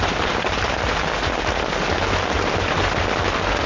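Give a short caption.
Heavy rain falling, a dense steady hiss, with a low rumble coming and going underneath.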